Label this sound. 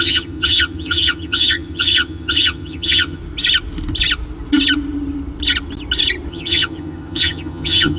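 falcon chick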